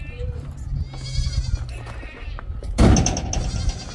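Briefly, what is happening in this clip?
Small pickup truck engine revving up and down as the truck drives over muddy ground, in two surges.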